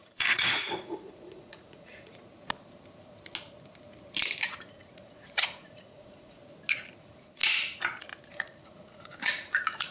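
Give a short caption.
Kitchen utensils and dishes clinking and knocking during food preparation: scattered separate taps and clatters.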